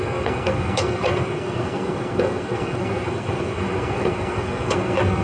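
Hand wrench clicking against a bolt under the truck: a handful of sharp metallic clicks, two close pairs about one second and four and a half seconds in, over a steady background hum.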